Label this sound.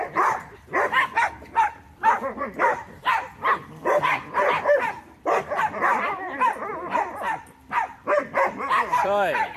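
puppy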